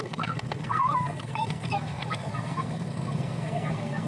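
A short, wavering, high-pitched vocal cry about a second in, with a few sharp clicks just before it and fainter calls later, over a steady low hum.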